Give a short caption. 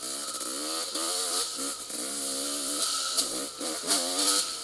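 Yamaha YZ250 single-cylinder two-stroke dirt bike engine revving up and down over and over as the throttle is worked, with quieter spells off the throttle, heard through a helmet-mounted camera with wind on the microphone.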